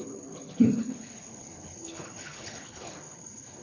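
A steady high-pitched whine that holds one pitch without a break, with a short low sound about a second in.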